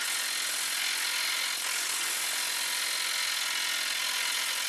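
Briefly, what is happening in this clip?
A few light knocks and clicks.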